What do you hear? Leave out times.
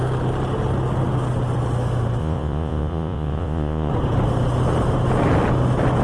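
Quad bike engine running steadily under way on a gravel track, with constant tyre and wind noise.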